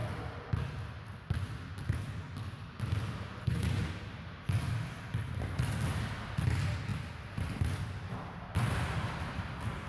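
Basketballs being dribbled and bounced on a hardwood court in a large gym: unevenly spaced low thuds, about one a second.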